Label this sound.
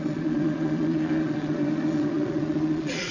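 performer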